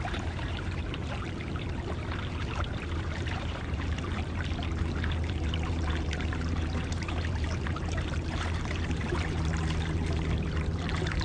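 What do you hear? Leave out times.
Shallow creek water running and trickling steadily past and under ice shelves hung with icicles, with small splashes now and then.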